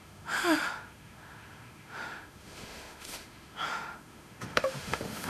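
A woman's breathy sighs and exhales, with a short whimper about half a second in, then rustling bedding and a soft thump near the end as she drops back into bed.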